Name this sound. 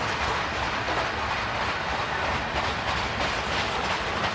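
freight train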